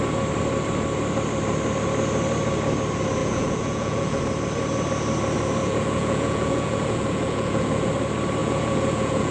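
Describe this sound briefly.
Honda Gold Wing motorcycle engine idling steadily while the bike stands still, an even hum with no revving.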